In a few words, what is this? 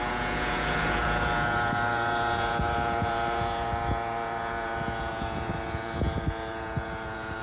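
engine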